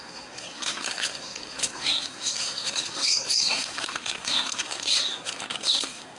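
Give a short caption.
Peach-faced lovebird chirping in short, high calls over and over while it bites and tears a sheet of paper with its beak, the paper crackling and rustling between the calls.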